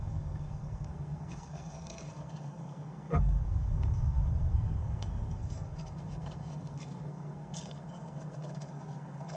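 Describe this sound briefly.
Metal spatula scraping and clicking against a cast iron Dutch oven as cookies are lifted out, heard as scattered light clicks and scrapes.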